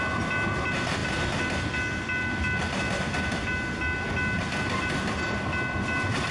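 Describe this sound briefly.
Freight train of tank cars rolling past at close range: a steady rumble of steel wheels on rail, clacking over rail joints again and again, with a steady high ringing tone over the top.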